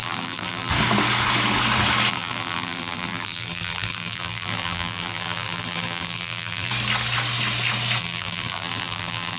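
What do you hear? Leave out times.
Bathroom tap running steadily into a ceramic sink while a hand is rinsed under the stream.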